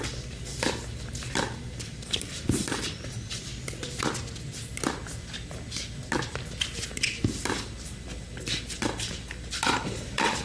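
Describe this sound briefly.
Pickleball paddles striking a hard plastic ball in a long back-and-forth doubles rally, with quick exchanges at the net.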